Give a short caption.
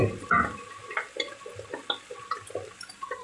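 Chicken drumsticks simmering in braising liquid in a wok, with small bubbles popping and ticking.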